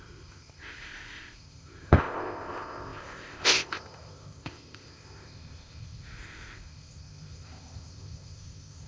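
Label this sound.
insects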